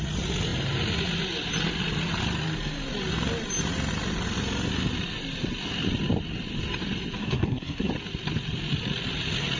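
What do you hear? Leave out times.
John Deere tractor's diesel engine running steadily as its front loader scoops and lifts soil and manure into a trolley.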